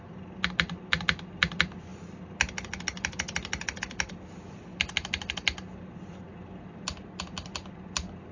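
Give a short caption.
Typing on a custom mechanical keyboard with SWK Ghost Dragon switches, an aluminum top-mount plate and KKB Vibrato keycaps. It starts with short runs of fast keystrokes.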